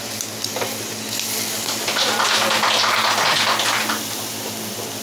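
Marinated beef short ribs sizzling on a charcoal tabletop grill grate, the sizzle swelling louder around the middle. A few sharp metal clicks early on come from tongs and scissors against the grate.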